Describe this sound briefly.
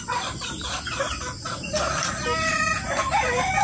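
Kelso gamefowl chickens clucking, with a rooster crowing.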